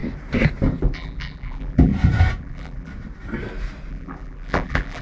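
Knocks and scraping as an aerated concrete (Ytong) block is handled and set down onto a mortar bed, with the sharpest knock about two seconds in.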